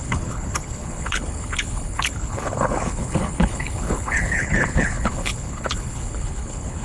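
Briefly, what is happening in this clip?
Close-up chewing of dried fried pork: scattered wet clicks and crunches from the mouth, faint and irregular.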